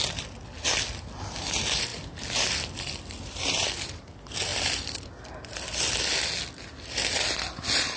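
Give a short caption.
Footsteps crunching through a thick layer of dry fallen leaves, one crackling step after another at walking pace.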